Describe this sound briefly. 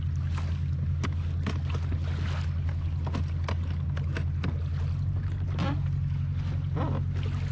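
A boat motor drones steadily at a low pitch, with small water splashes and knocks against the kayak's hull.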